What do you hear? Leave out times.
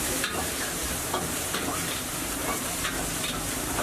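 Steady sizzling hiss of food frying on a hot flat griddle (tawa), with scattered light crackles.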